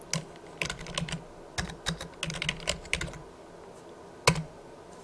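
Computer keyboard typing a short word, a quick run of keystrokes over about three seconds, then one sharper single click a little over a second later.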